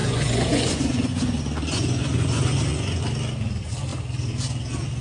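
A steady low engine hum, with scattered light, sharp taps: the slaps of boxing gloves in light sparring.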